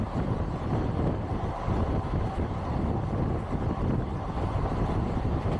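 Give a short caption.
ALCo diesel-hauled passenger train running at speed, heard from an open coach door: a steady rumble of wheels on the track with wind rushing past.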